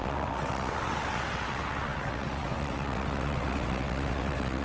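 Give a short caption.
Railway rotary snowplow running loudly and steadily as it blows its way through hard-packed snow, a heavy drone with low hums.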